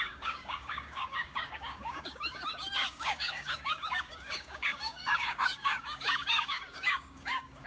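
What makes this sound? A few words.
puppy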